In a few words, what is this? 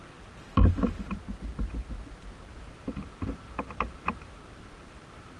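knocks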